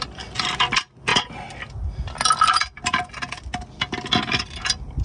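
Steel truck brake shoes and their coil return springs being handled and fitted together: irregular metal clicking, rattling and clinking, some clinks ringing on briefly, with a sharp clank about a second in.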